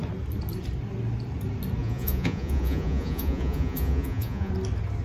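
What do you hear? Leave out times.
Wet squishing of fingers mashing and mixing rice with fish curry on plates by hand, with scattered soft clicks, over a low steady hum.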